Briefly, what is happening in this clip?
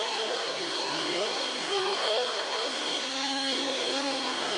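Handheld electric stripping tool running against the sheet steel of a car fender, grinding off primer and old body filler, with a steady high whine over the grinding.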